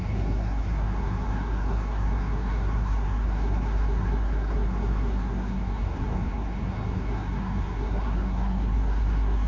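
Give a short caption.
Diesel engine of a mobile boat hoist (travel lift) running steadily as it drives with a catamaran slung beneath it, a continuous low drone.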